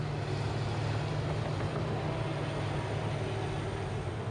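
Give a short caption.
Caterpillar 973C track loader's diesel engine working steadily.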